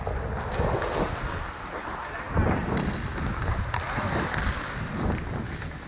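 Ice hockey skates scraping and carving on rink ice during play, with wind buffeting the helmet-mounted camera's microphone and a few sharp clacks scattered through.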